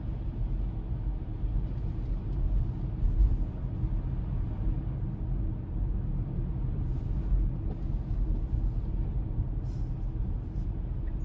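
Steady low road rumble of tyres on a snow-covered road, heard from inside the cabin of a Tesla Model Y electric car cruising at about 35 mph.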